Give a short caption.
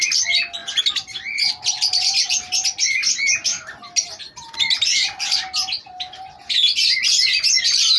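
Rosy-faced (peach-faced) lovebirds chattering in a cage: shrill, rapid chirping in long runs broken by short pauses.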